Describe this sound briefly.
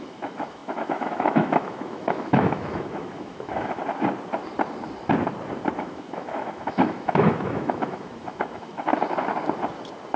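Aerial fireworks display.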